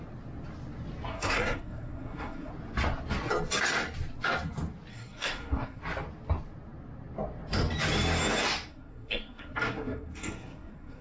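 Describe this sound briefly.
Scattered clicks and knocks of tools and parts being handled during light-fixture installation.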